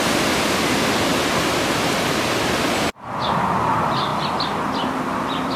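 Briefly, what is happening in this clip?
Steady outdoor hiss.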